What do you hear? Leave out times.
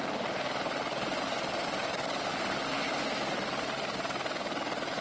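Airbus AS350 B3 Écureuil helicopter running on the ground, its single turboshaft engine and main rotor making a steady loud whine and rotor noise.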